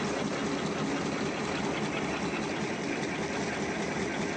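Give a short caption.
Automatic wet-wipe folding and packing machine running steadily: a loud, even mechanical din with a constant low hum and a faint high whine.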